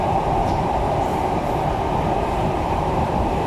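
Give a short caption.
MTR East Rail Line R-Train (Hyundai Rotem electric multiple unit) running through the cross-harbour tunnel, heard from inside the passenger car. There is a steady rumble of wheels and rails.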